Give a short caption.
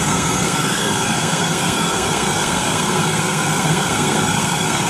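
Homemade gas brazing torch flame burning with a steady rushing hiss.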